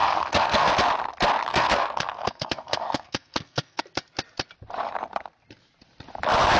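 Rapid paintball fire at close range: dense volleys of sharp cracks, then a steady string of about five shots a second that grows fainter, and another dense volley near the end.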